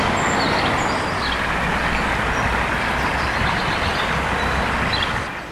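Shallow stream running over pebbles, a steady rush of water, with a few brief high bird chirps above it. The water sound cuts off just before the end.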